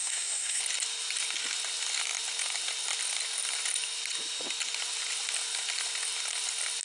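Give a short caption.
Minced onion sizzling softly in a frying pan over medium-low heat as a spatula stirs it, being sautéed toward caramelized brown. Three sharp knocks of the spatula on the pan stand out.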